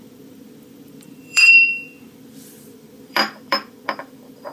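Glassware clinking: one loud, ringing clink about one and a half seconds in, then a few lighter clicks and knocks.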